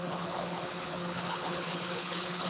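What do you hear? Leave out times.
Gaui 500 quadcopter's electric motors and propellers buzzing in flight: a steady drone with a high whine, growing steadily louder.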